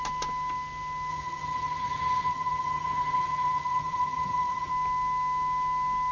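Steady 1 kHz test tone, with a fainter overtone an octave up, received by an Amstrad CB901 CB radio and heard from its speaker over a low hum during a sensitivity test. The receiver only reaches about 18 dB SINAD, a shortfall the repairer later puts down to a broken 455 kHz filter. A couple of faint clicks come near the start.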